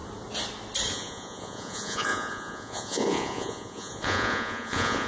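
Lug nuts and hand tools clinking as a car wheel comes off: several sharp metallic clicks and knocks, a short ring about two and a half seconds in, and a heavier thump about four seconds in.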